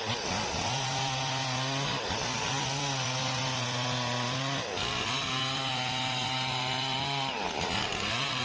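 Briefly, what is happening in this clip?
Stihl MS440 two-stroke chainsaw cutting through a mahogany log at full throttle.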